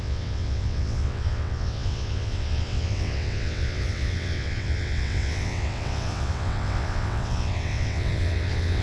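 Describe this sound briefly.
Diesel engines of earth-moving machinery, a backhoe loader and excavators, running steadily with a low engine note that steps up and down several times as they take load.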